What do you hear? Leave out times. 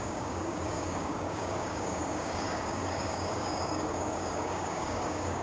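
MTR M-Train metro carriage in motion, heard from inside the car: a steady rumble of wheels on rail.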